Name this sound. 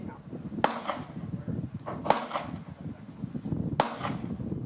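pistol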